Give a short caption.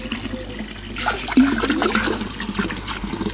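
Diluted fluke treatment poured in a steady stream from a plastic watering can, splashing into pond water.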